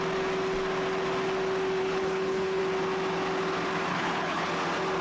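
Case IH Quadtrac 540 tractor's diesel engine running steadily, warming up after sitting unused for a while, with a constant hum over the engine noise.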